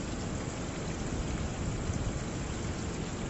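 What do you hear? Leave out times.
Rainwater running and splashing down a rock cliff face in thin falls, over a steady low rumble of rough sea.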